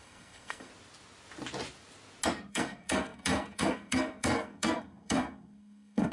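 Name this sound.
hammer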